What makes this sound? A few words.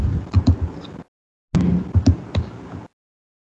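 mouse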